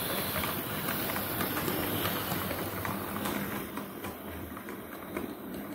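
HO-scale model trains running on the track: a steady motor hum with rapid light clicking of the wheels over the rail joints.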